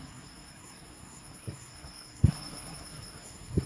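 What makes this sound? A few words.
insects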